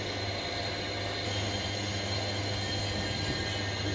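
Metal lathe running with a flywheel mounted on it: a steady machine hum with a thin, constant high whine over it.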